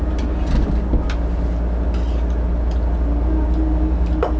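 A steady low rumble throughout, with a few short clicks and knocks of tableware from people eating at a table.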